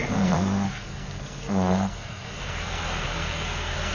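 A cat snoring in its sleep, with a rough, pitched snore on each breath about every second and a half.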